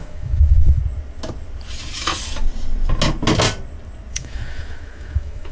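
A few sharp knocks and clicks with a short scraping rustle between them: a removable sink cover being lifted and set down on the countertop.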